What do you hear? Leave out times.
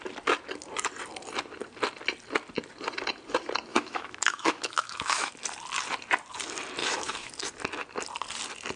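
Close-miked crunching and chewing of extra crispy fried buffalo chicken nuggets, a dense, irregular run of sharp crackles from the crisp breading.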